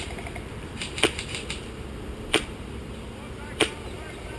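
Custom VFC M27-bodied airsoft rifle firing four single shots, about one every 1.3 seconds, each a sharp crack.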